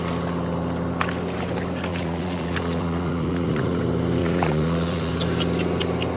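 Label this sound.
tractor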